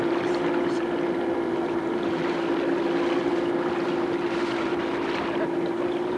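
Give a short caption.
Engine of a motorized watercraft running at a steady pitch over the water, with wind and spray noise.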